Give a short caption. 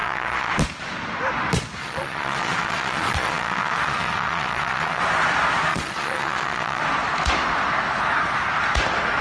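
Aerial firework shells bursting: about eight sharp booms at uneven intervals.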